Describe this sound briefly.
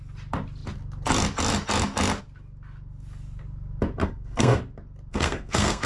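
Hammer striking wood in quick runs of several blows, with pauses between the runs.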